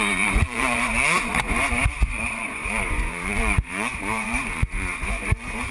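KTM 125 EXC two-stroke enduro motorcycle engine revving up and down again and again as the bike climbs a steep rocky trail, with several sharp knocks.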